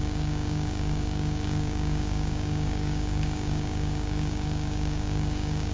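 Steady electrical hum and hiss of an old tape recording, with a high whine and a low buzz that pulses about three times a second.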